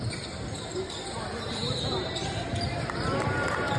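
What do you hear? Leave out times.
Basketball game on an indoor hardwood court: the ball bouncing on the floor amid players' and spectators' voices and shouts, echoing in a large gym hall.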